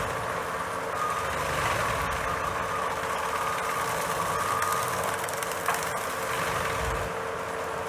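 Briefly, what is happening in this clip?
John Deere 331G compact track loader running a forestry mulcher head.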